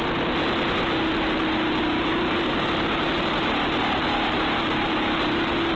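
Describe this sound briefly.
A 1920s–early 1930s Jacobsen two-stroke reel-mower engine running steadily and well, its magneto driven through bevel gears.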